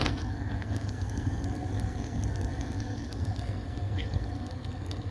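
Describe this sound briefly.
Gas burner flame running steadily under a pan of baghrir batter, with faint crackling as the batter cooks and bubbles.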